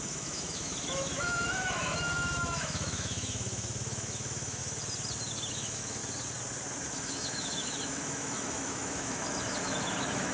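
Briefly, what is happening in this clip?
Street ambience with a steady rumble of passing traffic.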